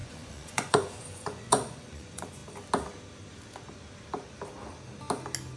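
Metal spoon stirring dosa batter in a glass bowl, clinking against the glass about ten times at uneven intervals, the loudest clinks coming in the first half.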